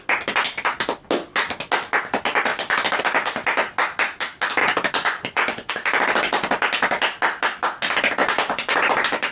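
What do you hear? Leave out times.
One person clapping his hands extremely fast in a speed-clapping demonstration.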